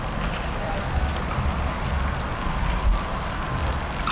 as soon as the air gets damp the wiring at the high voltage pylon starts to sizzle and crackle.
Poznan, Poland, 16 December, 02:00